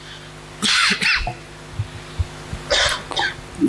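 A man coughing and clearing his throat twice, about a second in and again about three seconds in, picked up close on the microphone as loud as the speech around it.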